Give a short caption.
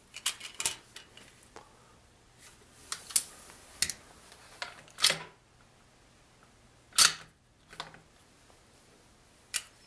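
Snap caps being pushed one at a time into a .22 LR rifle's detachable box magazine.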